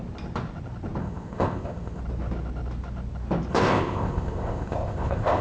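Pliers cutting through the red wires on a gas water heater control valve: one sharp snap a little under four seconds in, with a few lighter clicks of the tool and parts being handled around it.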